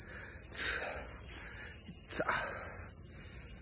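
Steady, high-pitched chorus of crickets.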